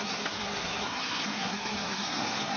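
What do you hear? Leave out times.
John Deere 7950 self-propelled forage harvester running under load as it chops maize, a steady engine drone over a dense hiss, with the John Deere tractor hauling the silage trailer alongside.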